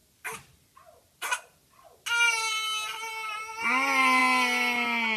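A toddler crying: two short sobbing breaths, then from about two seconds in long, loud wails, the last one sliding down in pitch.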